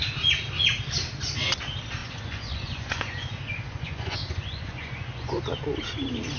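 Outdoor ambience: birds chirping over a steady low rumble, with a few sharp clicks.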